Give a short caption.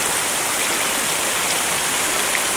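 Mountain stream water rushing steadily past, a dense even hiss.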